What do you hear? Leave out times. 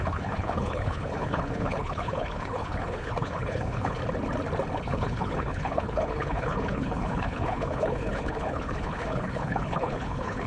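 River water flowing, heard through a GoPro held underwater: a steady rush.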